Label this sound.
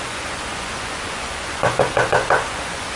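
makeup brush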